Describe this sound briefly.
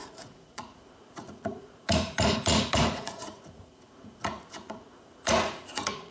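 A steel chisel and prying tool working an old screwdriver's wooden handle and metal ferrule: bursts of quick sharp knocks and cracks of splitting wood.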